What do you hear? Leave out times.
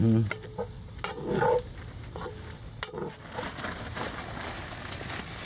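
Collard greens frying in a cast-iron Dutch oven, stirred with a wooden spoon: a steady sizzle with scrapes and knocks of the spoon against the pot as the greens start to wilt.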